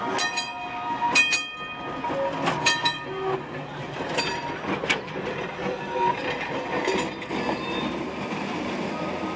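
Steel-wheeled streetcar (New Orleans Public Service car 832) rolling slowly past over a steady rumble, its wheels and trucks giving a series of sharp metallic clanks and rings at uneven intervals of about a second, the clicks of wheels crossing rail joints.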